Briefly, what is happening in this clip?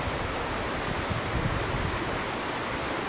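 Steady rushing of flowing water, like a stream or small waterfall running close by, with a few faint knocks.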